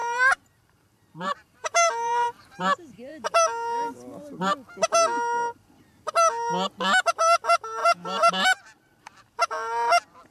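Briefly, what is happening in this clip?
A flock of Canada geese honking.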